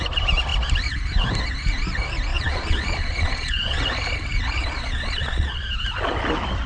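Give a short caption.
Conventional jigging reel being cranked in a steady rhythm, its gears whirring in a wavering whine, over a low steady rumble of boat and wind.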